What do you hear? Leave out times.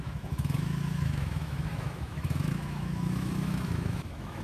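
Busy market ambience.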